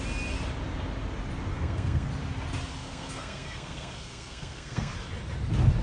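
Wright StreetLite bus's Daimler OM934 four-cylinder diesel idling, heard from inside the saloon while stationary, as a steady low rumble. A louder low thump comes a little before the end.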